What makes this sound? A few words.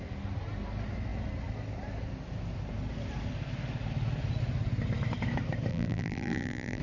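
motorcycle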